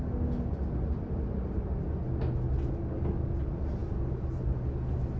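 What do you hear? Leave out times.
Scania K280UD double-decker bus's five-cylinder diesel engine and driveline, heard from inside the lower deck.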